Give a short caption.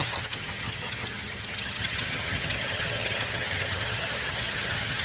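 Model freight train rolling close past on layout track: a steady rattling rumble of small wheels on rail.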